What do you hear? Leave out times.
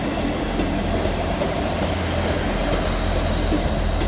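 Diesel multiple-unit trains running through a station: a steady low engine and wheel rumble throughout.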